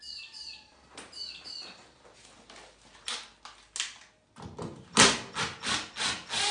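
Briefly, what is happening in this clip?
Hand work removing an old two-gang wall light switch plate.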